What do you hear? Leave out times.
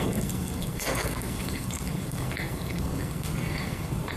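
Close-up eating sounds of pizza being bitten and chewed, with crunching and irregular wet mouth clicks.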